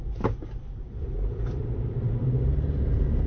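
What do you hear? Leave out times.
Mini Cooper S (F56) 2.0-litre turbocharged four-cylinder, fitted with an aFe Magnum Force Stage-2 cold air intake running without its cover, heard from inside the cabin while driving.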